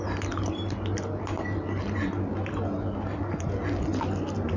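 A person chewing and biting food, eaten by hand, with scattered soft clicks and smacks; near the end he bites into a piece of fried chicken. A low steady hum runs underneath.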